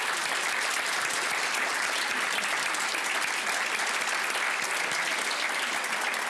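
A seated audience applauding, steady sustained clapping from a hall full of people.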